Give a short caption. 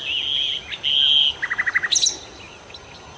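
Sikatan londo songbird singing in separate phrases with pauses between them.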